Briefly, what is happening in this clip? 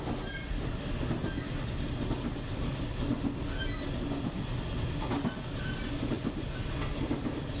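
Taiwan Railways EMU300 electric multiple unit running at speed, heard from the vestibule. A steady rumble of wheels on rail carries a constant low hum.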